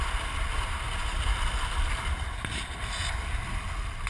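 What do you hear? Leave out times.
Snowboard sliding and carving down a snow slope, the hiss of the board on snow swelling and fading with each turn, over a low rumble of wind on a helmet-mounted camera's microphone.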